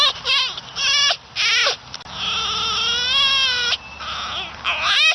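Macaw chicks giving raspy, wavering begging cries. A quick string of short cries comes first, then one longer cry lasting over a second whose pitch rises and falls, then a few cries rising in pitch that stop abruptly near the end.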